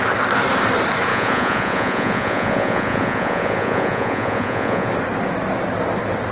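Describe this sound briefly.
O-gauge model train running past on its track, a steady rolling rattle of wheels on rails.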